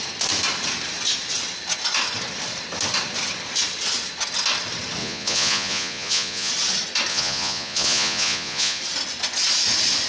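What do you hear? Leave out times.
1.5 m automatic welded wire mesh machine running.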